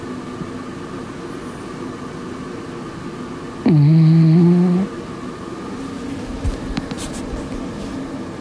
My dog is adorable whether she's sleeping or awake.